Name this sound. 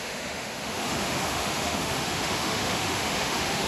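creek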